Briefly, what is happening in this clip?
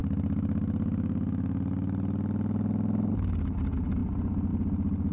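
Yamaha V Star 1300's V-twin engine exhaust, recorded close up while riding.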